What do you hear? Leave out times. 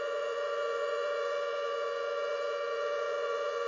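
Federal Model 2T two-tone electromechanical fire siren sounding its steady alert signal.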